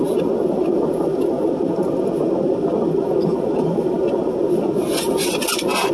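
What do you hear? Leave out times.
Car air conditioner blowing steadily in the cabin.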